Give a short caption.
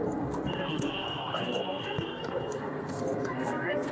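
Tennis balls struck by rackets and bouncing on a hard court during a doubles rally: sharp pops at irregular intervals, with players' voices calling and talking over them.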